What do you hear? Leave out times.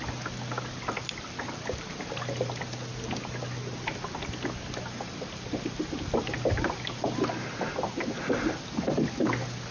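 Kayak paddling: paddle blades dipping into calm water with drips and small splashes, plus light knocks.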